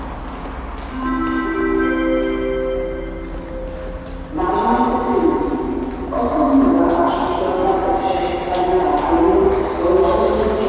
Vlakové nádraží Liberec Nákladní, Liberec, Česko - Central station Liberec
Central station, train arrival announcement, heels in the subway and the sound of the waiting train engine.
Severovýchod, Česká republika, June 2020